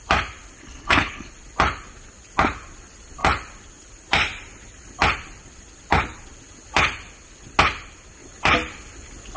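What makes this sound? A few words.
chopping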